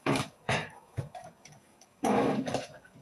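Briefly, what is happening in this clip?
Tarot deck being handled and shuffled.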